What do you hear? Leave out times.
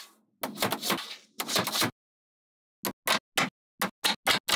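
Magnetic balls clicking as they snap together, in quick runs of sharp clicks broken by brief silences, with softer rustling between some of the runs.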